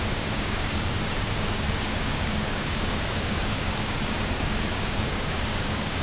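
Steady hiss of the recording's background noise with a low, even electrical hum underneath, unchanging throughout.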